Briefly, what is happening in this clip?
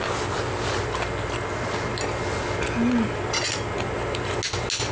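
Spoon and fork clinking and scraping on plates as food is served and eaten, with a few scattered sharp clicks over a steady low hum.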